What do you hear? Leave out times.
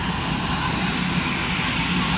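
Twin jet engines of an Airbus A320-family airliner running as it rolls along the runway: a steady hum over a broad hiss, growing slowly louder as the plane comes closer.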